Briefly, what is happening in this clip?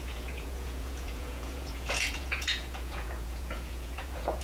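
A cat's paws and claws tapping on a wooden tabletop as it walks: a few light, irregular clicks over a low steady hum.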